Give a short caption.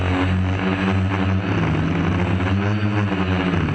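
DJI F450 Flame Wheel quadcopter's four 2212 brushless motors and propellers running, heard from the GoPro mounted on the quadcopter itself.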